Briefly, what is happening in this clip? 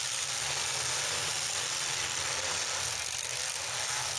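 Many demolition derby car engines running and revving together in a steady, loud din, with the hum of a large crowd in the stands.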